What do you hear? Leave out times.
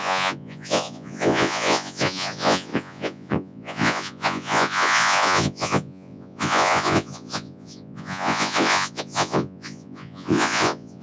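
Foil wrappers of 2015 Bowman Draft jumbo baseball card packs crinkling and rustling in irregular bursts as the packs are handled and pulled from their cardboard box, with some scraping against the box.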